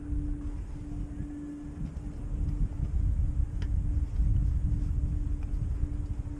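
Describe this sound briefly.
Wind buffeting the microphone while riding an old fixed-grip double chairlift, over a steady low hum from the running lift that drops out now and then.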